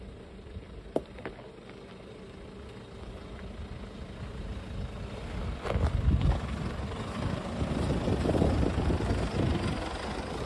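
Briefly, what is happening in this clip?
A Toyota 4x4 crawling slowly over a rocky dirt track, its engine running low and steady while the tyres grind over stones.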